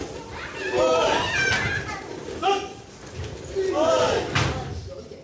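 Short, high-pitched voices calling out in a large echoing hall, with a couple of sharp thuds about two-thirds of the way through and near the end.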